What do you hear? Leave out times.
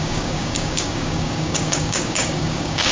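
A few light clicks.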